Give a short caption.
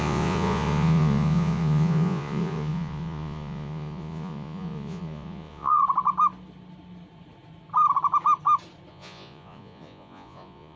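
Zebra dove (perkutut) cooing.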